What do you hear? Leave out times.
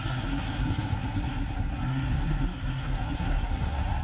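Engine of a side-by-side off-road vehicle (SSV) running steadily at a cruise, heard from a camera mounted on its hood.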